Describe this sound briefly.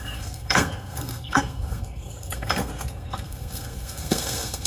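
Scattered light clicks and knocks.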